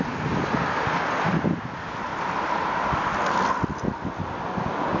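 A pack of racing bicycles speeding past close by, a whirring hiss of tyres and chains that thins out after about four seconds as the last riders go by. Wind rumbles on the microphone.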